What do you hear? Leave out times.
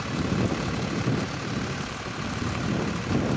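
Iveco flatbed truck's diesel engine running at low revs as the truck reverses slowly, with uneven low gusts of wind buffeting the microphone that come and go.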